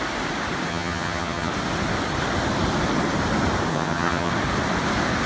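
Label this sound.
ocean waves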